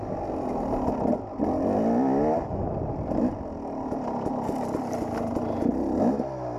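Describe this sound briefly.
KTM 300 XC-W two-stroke single-cylinder dirt-bike engine pulling up a steep climb, its revs rising and falling again and again as the throttle is worked.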